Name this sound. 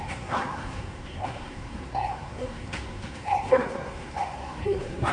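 animal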